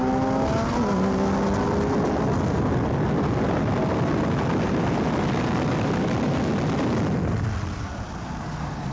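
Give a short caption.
Cars accelerating hard at full throttle in a street roll race, engines revving up and shifting, so the pitch climbs and drops back with each gear change, with a faint high whistle rising with the revs.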